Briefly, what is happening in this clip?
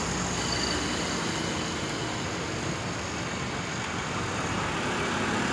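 Mysore bhajji deep-frying in a large kadai of hot oil, sizzling steadily over a constant wash of road traffic.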